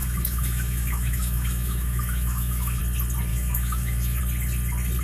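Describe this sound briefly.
Steel lock pick working the pin stack inside a solid-brass Hercules 800 pin-tumbler padlock.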